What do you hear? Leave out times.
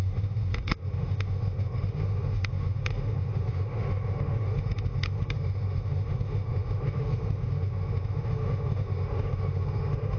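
Steady wind buffeting and road rumble on the microphone of a camera mounted on a moving road bike's handlebars.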